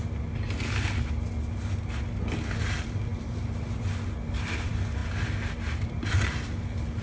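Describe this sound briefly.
Panko breadcrumbs rustling and crunching faintly as a hand presses them onto a horse mackerel fillet in a metal tray, in repeated soft strokes. A steady low hum runs underneath.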